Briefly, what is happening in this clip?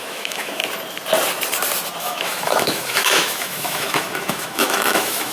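Cardboard packaging being handled: rustling, scraping and irregular taps as a product box is worked out of its sleeve and its lid lifted.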